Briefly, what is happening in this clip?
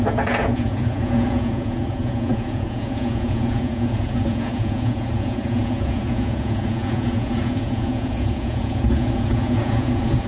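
Plastic spatula knocking and scraping in a nonstick frying pan as diced food is added and stirred in melted butter.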